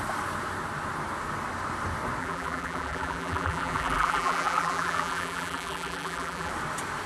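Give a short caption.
Road and tyre noise of a car driving through city streets, heard from the dashboard camera inside the cabin.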